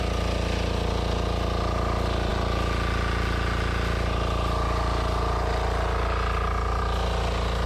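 Diesel engine of a portable high-pressure water pump running steadily at a constant speed.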